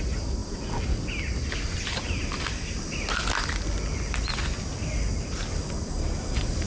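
A steady, high-pitched insect chorus with short bird chirps scattered through it. A couple of sharp snaps or clicks come about three seconds in and are the loudest sounds.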